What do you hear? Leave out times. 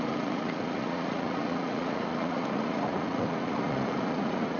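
A small engine or motor running steadily with an unchanging droning hum.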